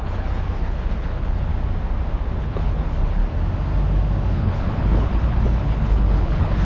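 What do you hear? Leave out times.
Road noise from aboard a moving sightseeing bus: engine rumble and passing traffic, with wind buffeting the microphone.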